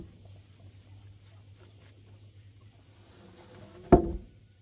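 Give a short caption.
Heavy squared wooden beams being set down on one another.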